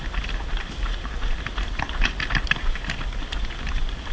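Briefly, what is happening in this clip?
Running footsteps of several runners pattering irregularly on tarmac, mixed with the rattle of a jogging stroller being pushed at a run, over a steady low rumble.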